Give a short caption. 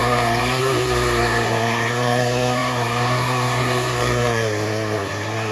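Small petrol engine of a handheld brush cutter with a tilling head running hard and continuously. Its pitch wavers, dipping and recovering several times as the head bites into the grass.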